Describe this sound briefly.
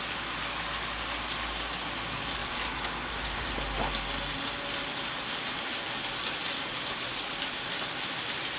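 N-gauge model freight train running on tight curved TOMIX track: a steady hissing rattle of the small wheels on the rails and the locomotive's motor, with faint ticks throughout.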